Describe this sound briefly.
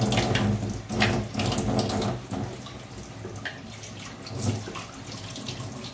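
Kitchen tap running into a sink during dish washing, with clinks of dishes and utensils.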